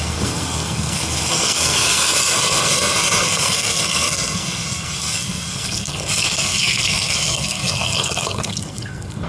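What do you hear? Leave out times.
Pieces of raw beef tongue dropped into an aluminium pot over a wood fire.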